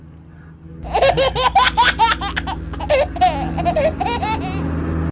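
High-pitched laughter, a rapid run of laughs starting about a second in over a steady low hum, cutting off abruptly just before the end.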